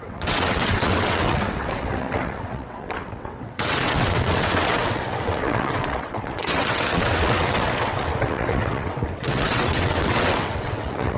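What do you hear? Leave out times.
Aerial firework shells bursting in a dense barrage. A lighter scatter of bangs comes first.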